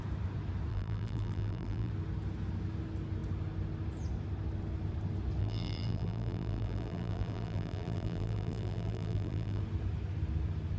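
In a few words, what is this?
traffic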